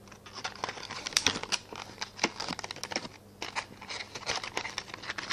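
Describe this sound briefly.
Clear plastic blister packaging crinkling while a small plastic toy car is handled.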